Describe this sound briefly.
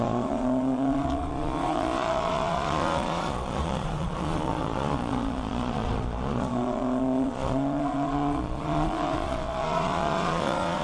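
BMW E36 M3 race car's straight-six engine heard from inside the cockpit, revving up through the gears under hard acceleration and dropping back at each shift and braking point, several times over.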